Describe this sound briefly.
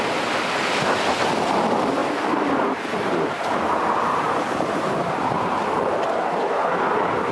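Steady rush of water on a raft water ride, with wind on the microphone.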